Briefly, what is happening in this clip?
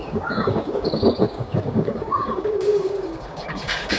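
Mechanical pencil lead scratching across Bristol board in quick short shading strokes, with a few faint high chirps in the background.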